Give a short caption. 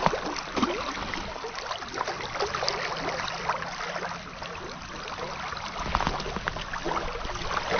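River water running and splashing.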